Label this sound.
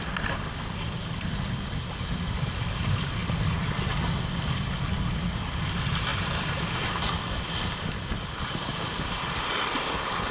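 wind noise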